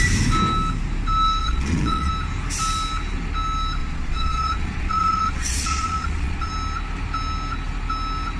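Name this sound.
reversing alarm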